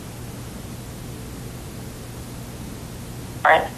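A steady, even hiss with a faint low hum underneath, and a spoken word starting near the end.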